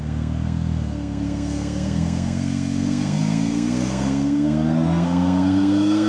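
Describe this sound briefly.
Audi S3 8V's tuned 2.0-litre turbocharged four-cylinder, fitted with an Integrated Engineering cold air intake, turbo inlet and downpipe, idling steadily.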